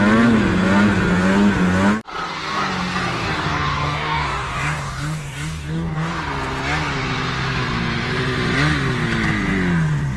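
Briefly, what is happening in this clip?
Snowmobile engine revving up and down under throttle.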